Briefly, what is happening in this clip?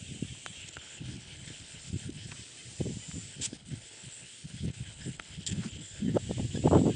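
A steady high-pitched chorus of frogs and insects calling around a rain-filled pond.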